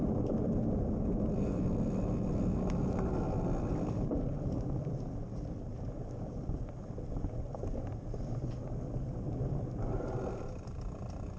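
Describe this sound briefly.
Mountain bike ridden fast over gravel and a rough dirt trail: tyres crunching and the bike rattling over bumps, under a steady wind rumble on the bike-mounted camera's microphone.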